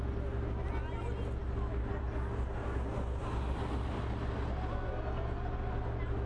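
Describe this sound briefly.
City street traffic: a steady low rumble with a constant hum, and faint voices of people in the street.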